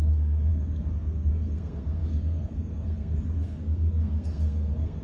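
Steady low rumble of an airliner being pushed back by a tug, heard muffled through terminal window glass.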